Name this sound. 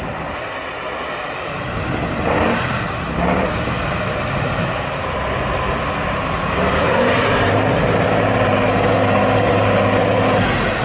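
truck engine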